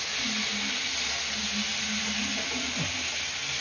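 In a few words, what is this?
frying fish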